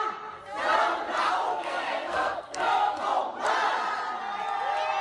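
A large crowd shouting and cheering together. A short shout comes at the start, a dense burst of many voices follows, and near the end comes a long, drawn-out cheer that slowly falls in pitch.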